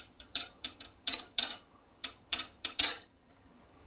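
A butcher's knife tapped in a quick, uneven drumming rhythm, about a dozen and a half sharp knocks, stopping about three seconds in.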